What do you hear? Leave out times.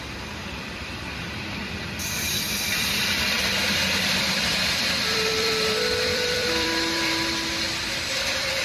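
SJ Rc electric locomotive hauling an InterCity train of passenger coaches past a station platform, steel wheels rolling on the rails.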